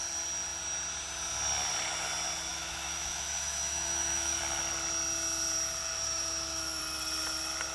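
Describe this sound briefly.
Align T-Rex 500 electric RC helicopter in flight: the brushless motor and gearing give a high whine over the rotor's hum, its pitch wavering slightly and its loudness swelling and fading as the helicopter moves nearer and farther.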